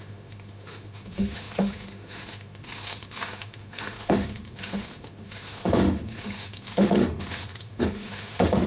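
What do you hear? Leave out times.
Spatula stirring and folding elbow macaroni through thick white sauce in a pan.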